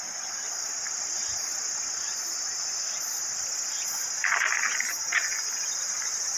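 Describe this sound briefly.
Steady high-pitched insect chorus.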